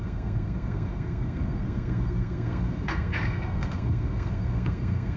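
Airport moving walkway running with a steady low hum. A few sharp clicks and taps fall about halfway through.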